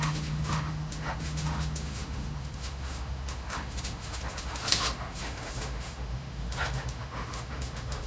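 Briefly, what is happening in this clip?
A black Labradoodle and a German Shepherd play-fighting: mouthing and scuffling with panting and short, irregular sharp noises.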